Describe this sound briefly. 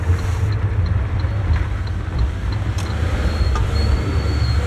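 Saab 9-5 driven slowly over a bad, uneven road, heard from inside the cabin.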